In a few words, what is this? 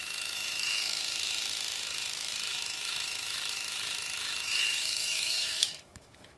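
hair clippers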